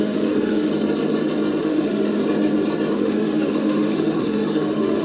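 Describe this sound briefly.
A 1/10-scale RC crawler running as it drives and climbs over rocks: a steady mechanical drone with a level, pitched hum that holds unchanged throughout.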